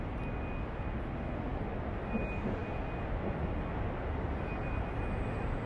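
Steady background rumble of a large airport terminal hall, with a faint high steady tone that comes and goes.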